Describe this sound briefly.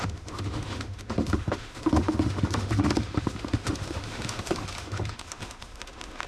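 A rapid patter of taps and slaps: live perch and roach flapping in a plastic crate and against the wire mesh of a fish trap as the catch is shaken out.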